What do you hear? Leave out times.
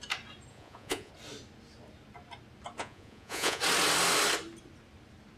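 Scattered metallic clicks and clacks from hands working the arms and blade clamps of a DeWalt DW788 scroll saw.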